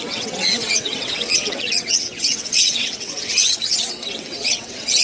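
A cage of Java sparrows chirping: many short, high chips in quick, irregular succession.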